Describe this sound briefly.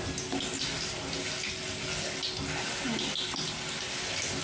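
Wooden spatula stirring a pot of coconut-milk tom yum soup: the liquid sloshes, and the spatula knocks lightly against the enamel pot.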